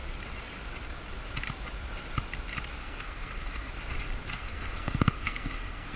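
Steady wind and road rumble on a bicycle-mounted action camera while riding, with scattered light ticks and clicks and a short cluster of them about four and a half seconds in.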